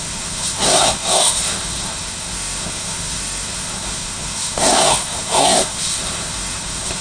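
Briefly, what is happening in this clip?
Pencil drawing lines on paper against a set square: two pairs of short scratchy strokes, over a steady low hum.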